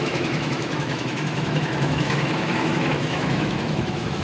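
A heavy engine idling steadily with a low, even hum.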